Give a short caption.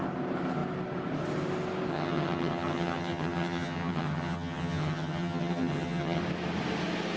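Racing car engines on the circuit revving up and down and passing, several at once, their pitch rising and falling as they go by.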